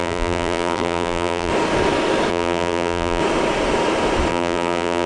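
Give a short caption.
Ecovacs Deebot Ozmo T8 robot vacuum starting a cleaning run.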